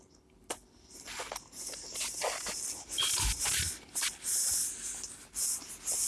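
Paper napkin rustling and crinkling in a run of short scrunches as hands are wiped with it, starting about a second in.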